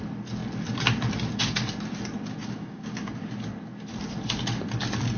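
Computer keyboard being typed on: scattered faint keystrokes, then a quicker run of keys near the end.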